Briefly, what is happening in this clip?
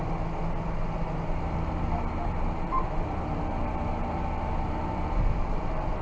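John Deere 6190R tractor's six-cylinder diesel engine running steadily under load while pulling a reversible plough, heard from inside the cab.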